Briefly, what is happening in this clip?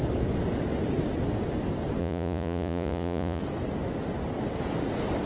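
Ocean surf breaking and washing up on a beach.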